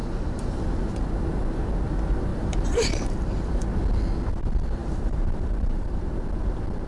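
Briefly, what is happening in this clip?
Steady low rumble of car cabin noise inside a stopped car.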